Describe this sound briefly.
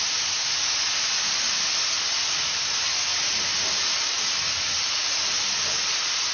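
Iwata AirGunsa spray gun with a 1.3 mm nozzle hissing steadily as compressed air atomizes clear coat.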